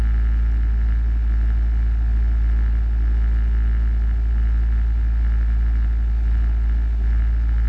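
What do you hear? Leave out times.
Cessna 172's piston engine and propeller running steadily, heard inside the cockpit.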